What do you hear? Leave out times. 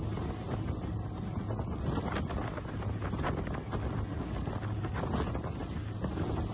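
Heavy wind buffeting the microphone aboard a fast-running outboard-powered center-console boat in rough water, over a steady low engine drone and the rush of spray and chop against the hull.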